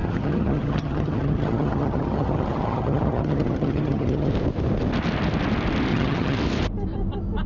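Wind rushing over the microphone of a camera outside a car driving at highway speed, mixed with road noise. About six and a half seconds in it cuts to the quieter hum of the car's cabin.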